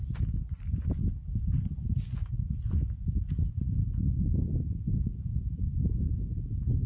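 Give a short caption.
Footsteps crunching and swishing through tall dry grass, irregular crackles over a constant low rumble of wind on the microphone.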